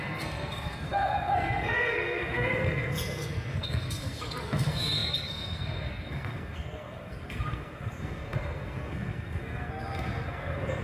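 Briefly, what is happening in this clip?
Basketball bouncing on a hardwood gym floor during a pickup game, with sneakers squeaking and players calling out, all echoing in a large hall.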